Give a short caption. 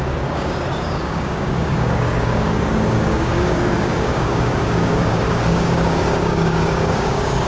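Steady road traffic noise.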